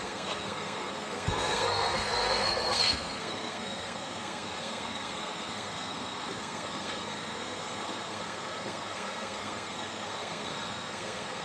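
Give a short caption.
Bosch BGS21X320 bagless canister vacuum cleaner running steadily with a high motor whine, suction at a crevice nozzle working over a suitcase's fabric lining.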